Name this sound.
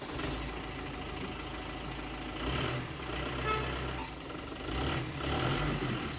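truck engine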